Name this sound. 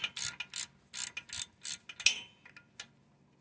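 ratchet wrench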